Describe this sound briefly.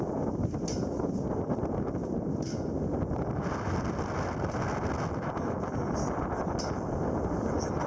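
Strong wind buffeting the microphone on the deck of a sailing ship: a steady, loud rushing noise with scattered short clicks and snaps.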